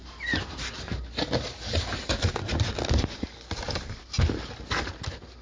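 Cardboard box being opened and crumpled brown kraft packing paper being rustled and pushed aside by hand: irregular crinkling and crackling, with a couple of sharper knocks of cardboard about halfway through.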